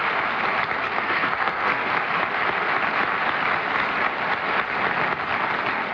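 Applause from a television studio audience and panel: many hands clapping in a dense, steady patter that holds at an even level.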